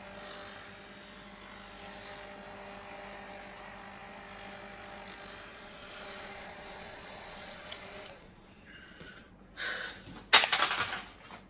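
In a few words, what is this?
handheld fan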